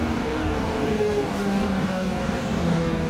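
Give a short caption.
GTO-thyristor VVVF inverter and traction motors of a Nagoya Subway 5050-series train, heard inside the car: several tones slide steadily down in pitch together as the train slows, over the rumble of the wheels on the rails.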